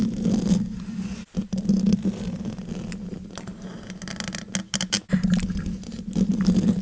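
Fingernails and fingertips scratching and rubbing on a microphone's metal mesh grille, picked up very close as a dense scratchy rustle, with a cluster of sharper taps and scrapes about four to five seconds in.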